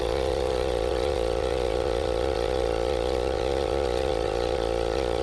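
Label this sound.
air compressor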